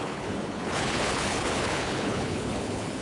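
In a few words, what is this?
ocean waves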